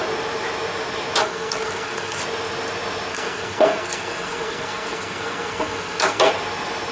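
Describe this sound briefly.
Steel band saw blade strip being handled on a blade clamping and grinding machine: scattered metallic clanks and rattles.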